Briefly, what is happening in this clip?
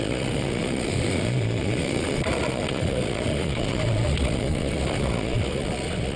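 Steady outdoor rush of wind and breaking surf.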